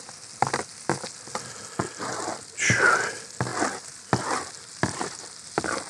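Sausage, onions and peppers sizzling in a skillet, with a metal spatula scraping and tapping sliced peppers off a plastic lid into the pan. The longest and loudest scrape comes about two and a half seconds in.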